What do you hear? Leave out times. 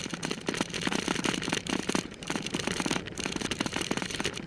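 Bicycle ridden hard over a rough dirt and grass trail: a steady, dense rattling and crackling from the bike and the jolting camera mount, over tyre noise on the dirt.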